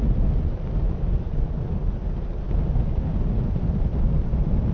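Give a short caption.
Wind buffeting the microphone over a steady low rumble of a moving vehicle, recorded from a car driving alongside a camel race track.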